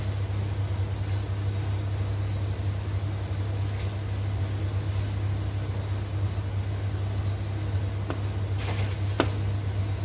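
Wire whisk stirring thick batter in a glass bowl, with a few sharp clicks of the whisk against the bowl near the end, over a steady low hum.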